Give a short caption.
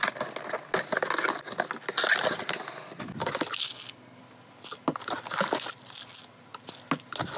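Unboxing a cardboard parcel by hand: packing tape slit and torn, cardboard rustling and plastic wrapping crinkling. It comes in bursts with short pauses, with a few sharp clicks and knocks as items are handled.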